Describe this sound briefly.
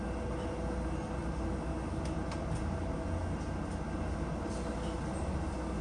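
Inside a moving bus.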